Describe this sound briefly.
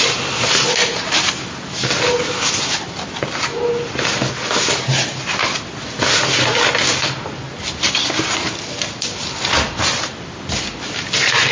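Paper euro banknotes being counted by hand and dropped onto a pile: a run of faint flicks, rustles and soft slaps of the notes.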